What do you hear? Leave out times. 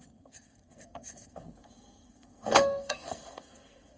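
Scattered metal clinks, knocks and rubbing from handling around a tractor whose engine is not running.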